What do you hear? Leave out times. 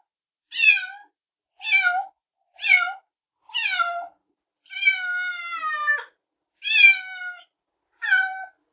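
Domestic cat meowing over and over.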